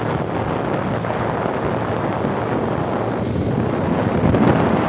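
Wind rushing over the microphone of a moving motorcycle, a loud steady roar with road noise underneath, swelling a little near the end.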